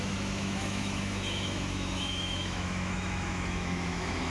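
Road traffic at a city junction: a steady drone of car, auto-rickshaw and motorbike engines passing and idling. Two short high beeps sound about a second and a half and two seconds in.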